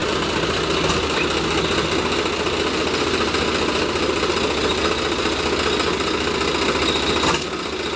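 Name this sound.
tractor engine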